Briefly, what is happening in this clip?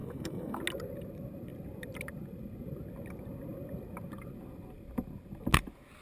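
Muffled rushing of river current and air bubbles heard with the camera underwater, dotted with small clicks and knocks. A sharp knock.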